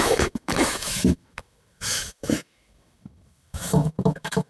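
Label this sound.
rustling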